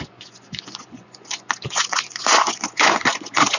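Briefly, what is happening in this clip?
Wrapper of a Panini basketball trading card pack being torn open and crinkled by hand. A few scattered crackles.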